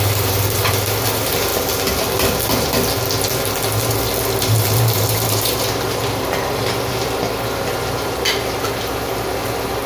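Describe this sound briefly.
Chilli-sardine paste sizzling in a nonstick wok, with a wooden spatula scraping and knocking against the pan now and then.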